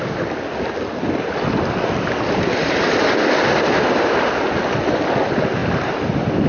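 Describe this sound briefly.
Sea surf.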